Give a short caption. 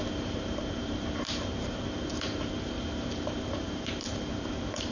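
Scattered faint clicks and crinkles of hands handling a small cardstock bat cut-out and foam tape on a cutting mat.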